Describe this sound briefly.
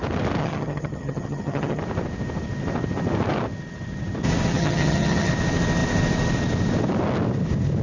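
Helicopter in flight heard from inside the open-doored cabin: steady engine and rotor noise with wind rushing over the microphone.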